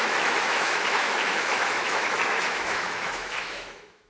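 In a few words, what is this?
audience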